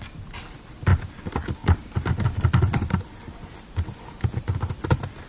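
Typing on a computer keyboard: an irregular run of key clicks, densest about one and a half to three seconds in. A brief louder rush of noise comes near the end.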